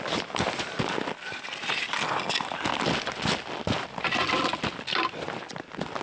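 Irregular rustling and crinkling of handled material, with scattered crackly clicks and a few louder swishes about three and five seconds in.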